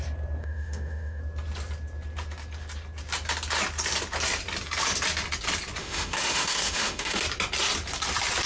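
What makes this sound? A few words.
cabbage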